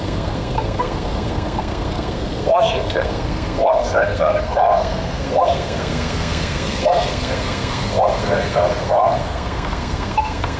S Clinton St, Iowa City, IA, USA - Intersection
footsteps, traffic, traffic signals. recorded on H4N zoom recorder